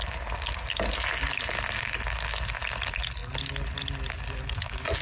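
Hot oil bubbling and crackling around food deep-frying in a clay pot, with many small pops and spits.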